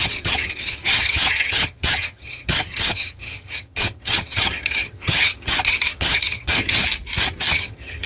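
Aerosol spray-paint can hissing in many short bursts, about two or three a second: a light coat of green paint being sprayed onto small primed miniatures.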